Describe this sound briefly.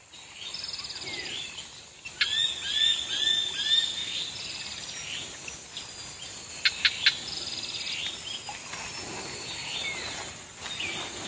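Swamp ambience: wild birds chirping and calling in short repeated phrases over a steady high insect buzz.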